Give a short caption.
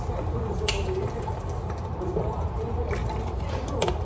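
A few sharp clicks and taps from a small container being handled, over a low steady hum and a faint murmur.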